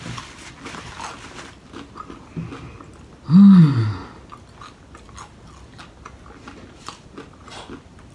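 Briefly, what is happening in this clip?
Close-up mouth sounds of a person chewing the last bits of taco, with many small wet clicks and smacks.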